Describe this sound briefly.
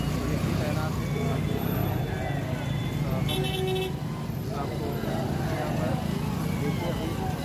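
Dense crowd of protesters, many voices talking and calling out at once in a continuous babble.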